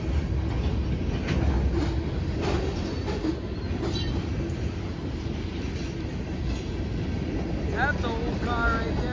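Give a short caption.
Loaded freight train of boxcars and covered hoppers rolling past close by: a steady low rumble with the clickety-clack of wheels over rail joints.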